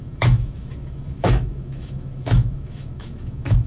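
Football trading cards being flipped one at a time through a hand-held stack: a short soft swish as each card slides off, about once a second, four times.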